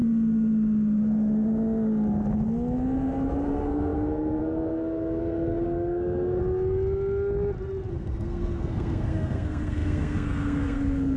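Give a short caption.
Kawasaki superbike's engine at racing speed, heard from the bike itself. Its note climbs under acceleration and falls back repeatedly.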